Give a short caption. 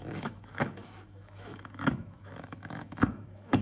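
Hands squeezing and rubbing a long latex balloon: rubber squeaks and rubs, with a few short, sharp squeaks at irregular moments.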